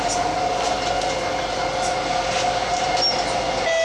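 SMRT C151A train running, heard from inside the carriage: a steady rolling rumble with a steady hum. Near the end a louder, steady ringing tone with higher overtones starts suddenly.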